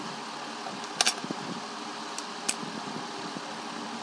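Scissors working at the insulation of a thin red-and-black wire: a few short sharp clicks, a double one about a second in and two more soon after, over a faint steady hum.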